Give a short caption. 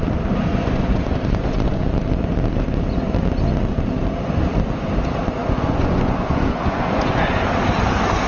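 Wind on the microphone and bicycle tyre noise on wet pavement while riding, growing louder and rumblier as the bike picks up speed.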